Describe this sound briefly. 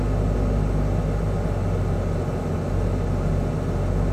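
Truck's diesel engine running steadily at low speed, heard from inside the cab, with a deep, even drone.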